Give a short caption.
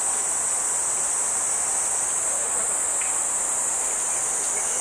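A steady, high-pitched chorus of insects, its level swelling a little a couple of times, over a low, even background hiss.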